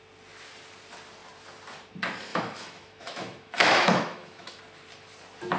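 Cling film crinkling as it is stretched over a glass bowl, then torn off against the serrated cutter of its dispenser box, the tear being the loudest sound about three and a half seconds in. A knock about five and a half seconds in as the box is set down on the table.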